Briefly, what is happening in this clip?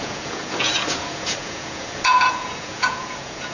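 A metal spoon and glassware clinking and knocking as they are handled.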